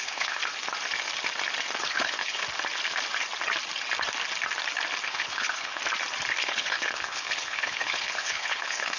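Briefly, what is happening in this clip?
Food frying in hot oil, a dense crackling sizzle.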